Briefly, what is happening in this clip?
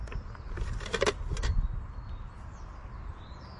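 Garden sound at a wildlife feeder.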